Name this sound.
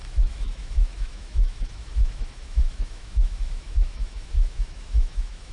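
microphone handling noise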